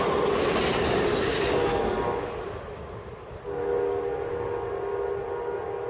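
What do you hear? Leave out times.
Superliner passenger cars rolling past with wheel-on-rail clatter, fading as the train pulls away.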